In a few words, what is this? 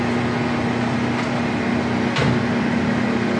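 oven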